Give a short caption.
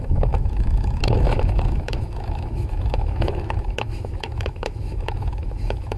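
A bicycle climbing a steep street, heard from a handlebar-mounted camera.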